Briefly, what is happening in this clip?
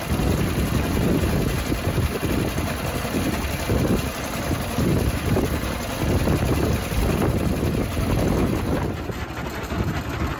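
Engine of a miniature railway locomotive running steadily as it hauls a wagon along the track, with a dense low rumble and frequent irregular knocks from the running gear.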